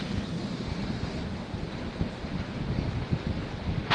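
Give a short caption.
Wind rumbling on an outdoor launch-pad microphone, a steady low noise.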